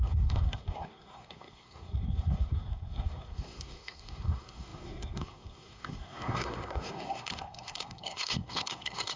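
Small hand pick knocking and scraping on bedrock in a rock crevice. It makes rapid, irregular sharp clicks and knocks that start a little past halfway, with a few dull thumps at the very start.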